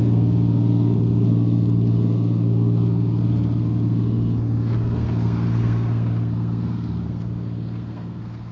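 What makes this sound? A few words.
motorboat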